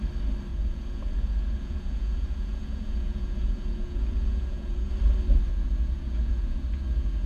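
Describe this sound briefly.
Low, uneven rumble of a Jeep Wrangler's engine and drivetrain at crawling speed over rock, picked up through a hood-mounted camera.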